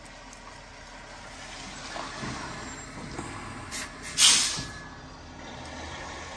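Semi truck's diesel engine working hard under load as it tries to drive through deep mud, with a short, loud hiss of air brakes about halfway through.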